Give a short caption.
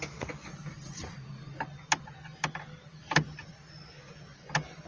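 Scattered light clicks and knocks from parts and hand tools being handled during work on a car, over a steady low hum.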